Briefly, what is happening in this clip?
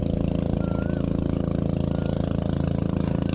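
Boat motor running steadily with an even, unchanging drone.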